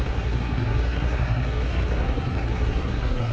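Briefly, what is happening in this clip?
Motorcycle engine running steadily, a continuous low rumble under a dense, even rushing noise.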